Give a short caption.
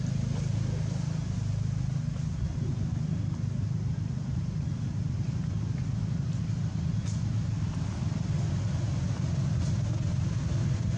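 Steady low rumble of outdoor background noise.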